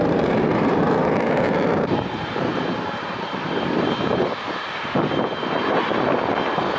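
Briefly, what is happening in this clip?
Twin jet engines of a MiG-29 fighter running steadily at high power while the jet stands on the runway, an engine run-up before the takeoff roll.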